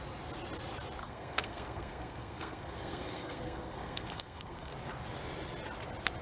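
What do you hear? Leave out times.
Chainsaw chain links clinking and rattling as the loose chain is worked by hand into the bar groove and around the drive sprocket: scattered light metallic clicks at irregular intervals.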